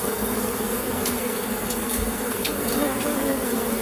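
Many honeybees in flight buzzing steadily: a continuous hum with a low tone and a higher one above it, with a few faint clicks.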